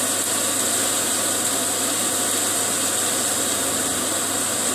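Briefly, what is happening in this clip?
Beef frying in a pan on a gas stove.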